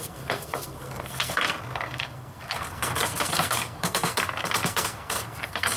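Loose metal washers rattling and clicking inside an emptied fuel tank as it is shaken and tipped to work them out, in quick irregular clusters.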